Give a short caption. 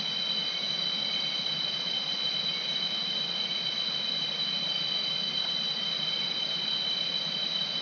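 Cicadas droning steadily, a high, unbroken whine in two close pitches, over an even hiss.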